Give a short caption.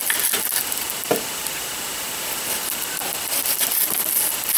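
Knife cutting and trimming baby onions on a wooden cutting board.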